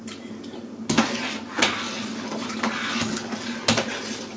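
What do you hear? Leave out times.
A spoon clinking and knocking against stainless steel cooking pots while stew is stirred and seasoned: irregular sharp clinks.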